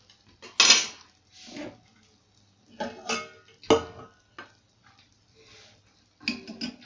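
Metal kitchen utensils clinking and clanking: several separate knocks of metal on metal, the loudest about half a second in, some with a short ring.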